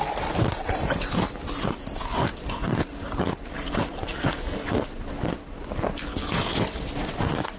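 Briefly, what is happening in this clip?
Crushed ice being bitten and chewed.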